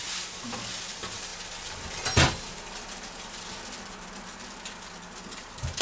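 Steady sizzling of hot fat, broken by a few sharp knocks, the loudest about two seconds in and near the end.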